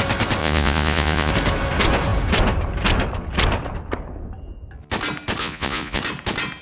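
Suppressed RM277 bullpup rifle firing 6.8×51mm polymer-cased ammunition: a long rapid full-auto burst, then a string of single shots a few tenths of a second apart that grow fainter, then another rapid burst about four and a half seconds in.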